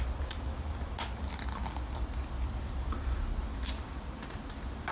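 Sharp plastic clicks, about four of them spread over a few seconds, as the hinged snap-cap lid of a plastic spider shipping vial is worked with the thumb.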